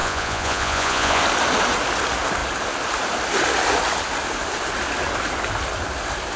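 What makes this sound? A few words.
ocean waves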